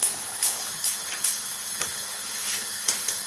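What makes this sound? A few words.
gas stove igniter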